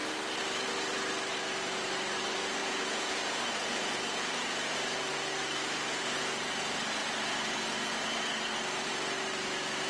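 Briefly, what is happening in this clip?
Honda-engined EDCO walk-behind concrete floor grinder running steadily. Its small petrol engine drones under the even rasp of the grinding head on a concrete floor, with a faint steady whine on top.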